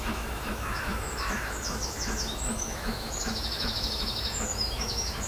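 Songbirds singing in spring, with many short high chirps and trills, a quick rattling trill in the middle, over a faint steady low rumble.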